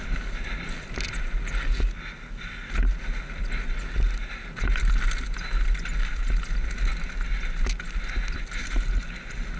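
Mountain bike descending a dirt forest singletrack at speed: steady tyre noise on the dirt and wind rumble on the microphone, broken by sharp knocks and rattles as the bike hits roots and rocks, the loudest a little over two and a half seconds in and again about four and a half seconds in.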